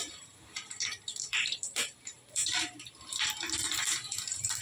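Hot mustard oil with mustard seeds and broken dried red chillies in it, sputtering and crackling in a frying pan. Scattered faint pops and short sizzles become denser over the last second and a half as the chillies settle in the oil.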